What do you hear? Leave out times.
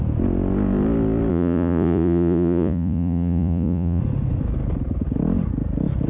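Motocross dirt bike engine being ridden hard, revving up and dropping back again and again through the gears, heard close from the rider's helmet.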